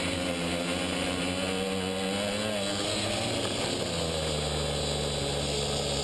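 Pocketbike's small two-stroke engine running, heard from on board the bike. Its pitch wavers, falls about three to four seconds in, and then holds steady at a lower note.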